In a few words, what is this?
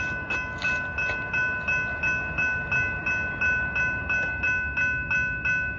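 crossing bell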